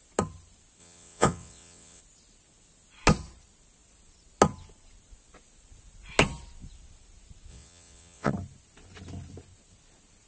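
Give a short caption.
Hammer blows striking steel to split a stone along a cut.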